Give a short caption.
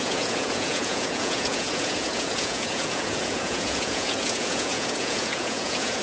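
Heavy rain falling steadily on dense foliage, an even, unbroken hiss.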